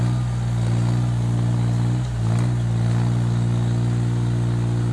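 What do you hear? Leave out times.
Mini excavator's diesel engine running steadily, its note dipping briefly a few times.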